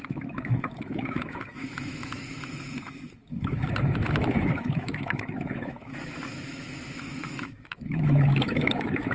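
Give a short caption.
Underwater water noise: gurgling and rushing that swells and drops away in a repeating cycle.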